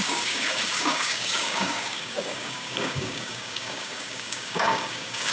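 Kitchen tap running as hands are washed, over the sausage sizzling in hot oil in the skillet; a single sharp knock about four and a half seconds in.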